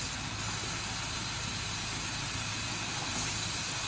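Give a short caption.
A bus's diesel engine idling steadily.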